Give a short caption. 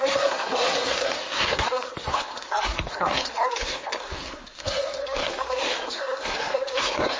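Bear hounds baying in long, drawn-out bawls that go on and on as they hold a bear, with short knocks and crunches of footsteps mixed in.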